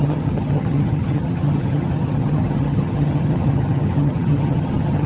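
Mademsa top-loading washing machine in its spin cycle, the drum spinning with a steady low hum and rumble.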